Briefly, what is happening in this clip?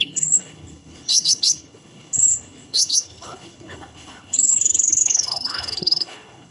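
Male Van Hasselt's sunbird (kolibri ninja, 'konin') singing.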